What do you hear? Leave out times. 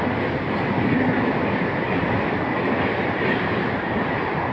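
Rajdhani Express LHB passenger coaches rushing past at speed, with a steady loud rolling noise of wheels on rail.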